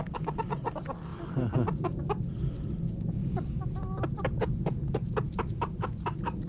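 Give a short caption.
A flock of chickens, hens and roosters, clucking close around in many quick, short calls as they crowd in for food.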